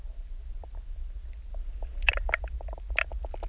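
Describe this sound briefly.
Muffled underwater sound picked up by a submerged camera: a steady low rumble with scattered clicks.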